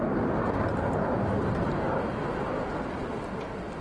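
Aircraft engine noise from an aircraft flying past, a loud, dense roar that slowly fades over the few seconds.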